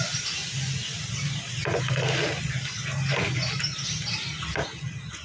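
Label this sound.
chicken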